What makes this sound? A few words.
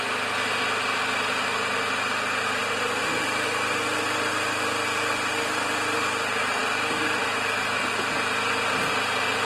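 lawn mower engine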